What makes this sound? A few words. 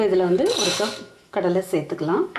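peanuts pouring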